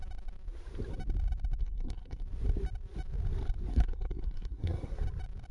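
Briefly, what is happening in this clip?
Muffled underwater sound picked up by a camera held under water: an irregular low rumble and sloshing of moving water, with scattered clicks and knocks.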